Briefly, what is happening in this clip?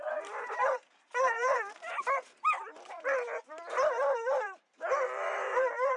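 Several beagle-type rabbit hounds barking and baying in quick short bursts, at times over one another.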